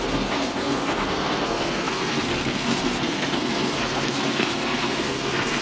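Heavy rain mixed with hail pelting hard surfaces: a dense, steady hiss full of fine ticks from hailstones striking.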